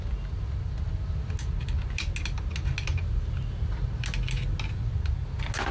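Scattered small clicks and taps of a gear being worked loose by hand from the motor of an opened Braun Multiquick kitchen machine, with a steady low hum underneath.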